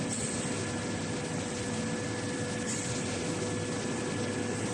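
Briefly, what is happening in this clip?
Hot-rolling helix screw blade forming machine running, its chuck turning as it winds hot steel strip into a spiral flight. It makes a steady mechanical hum with two constant whining tones, one middling and one higher.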